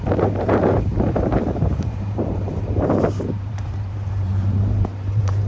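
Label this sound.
wind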